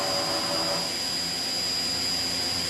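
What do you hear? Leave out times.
Mazak Variaxis 730-5X five-axis machining centre running under power: a steady machine hum with pitched whines that change several times as the axes move the tilting rotary table and spindle head.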